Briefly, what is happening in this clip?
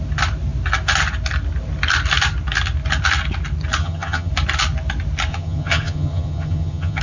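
Plastic 3x3 Rubik's Cube layers being turned quickly by hand: a fast, irregular stream of clicks and clacks.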